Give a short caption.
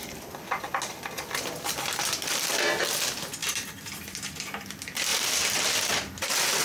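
Clunks, clicks and rattles of a JET 18-36 drum sander being handled and assembled.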